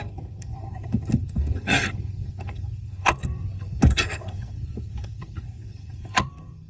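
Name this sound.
clutch pedal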